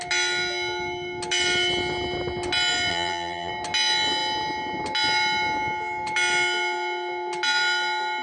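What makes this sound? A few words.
church bell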